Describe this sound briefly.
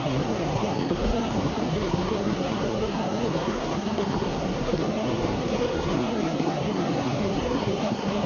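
White-water mountain stream cascading over boulders: a loud, steady rush of water.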